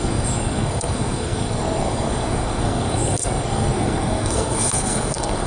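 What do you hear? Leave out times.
Forest ambience: a steady low rumble.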